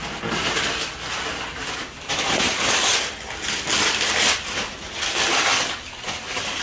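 Wrapping paper rustling and tearing in repeated rough bursts as presents are unwrapped, starting abruptly a moment in.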